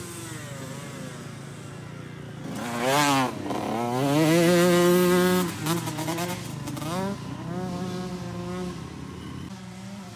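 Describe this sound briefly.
Kawasaki KX125 single-cylinder two-stroke dirt bike engine revving up and down repeatedly as it is ridden, heard from the side of the track.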